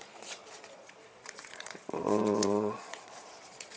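Light rustling and small clicks of cardboard and paper as a phone box's insert and paper documentation packet are handled and lifted out. About two seconds in, a man gives a short steady hum, the loudest sound.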